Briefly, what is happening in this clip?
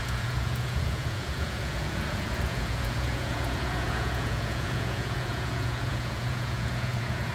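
Heavy rain falling steadily, with a steady low hum underneath.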